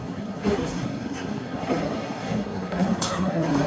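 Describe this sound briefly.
Vintage Amsterdam two-axle electric tram running slowly over rails and pointwork, its wheels clacking over the joints.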